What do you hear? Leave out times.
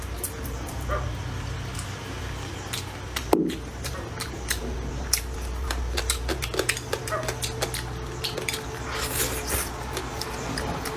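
Close-up eating sounds: chewing and mouth clicks.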